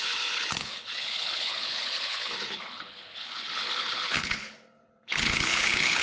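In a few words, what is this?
impact wrench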